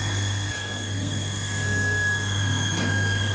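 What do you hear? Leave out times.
Steady low electrical-type hum with a thin, high-pitched whine held on one note, and a faint click or two.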